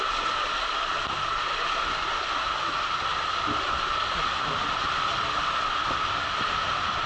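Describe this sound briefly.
Steady rushing of water and a rider sliding down inside an enclosed plastic water slide tube, a loud unbroken noise with a sharp hiss in it.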